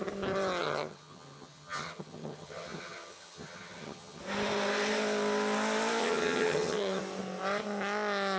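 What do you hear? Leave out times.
Volkswagen Lupo race car's engine revving hard through a slalom.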